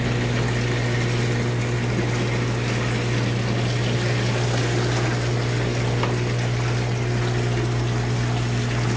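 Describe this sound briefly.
Steady running water from an aquaponic system's return pipe splashing into the fish tank, over a steady low electric hum from the circulating pump.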